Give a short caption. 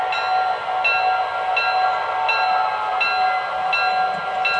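Onboard sound of an O-scale GP9 diesel locomotive model.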